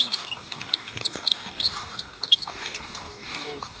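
Small birds chirping in many short, high calls, with faint, indistinct voices in the background.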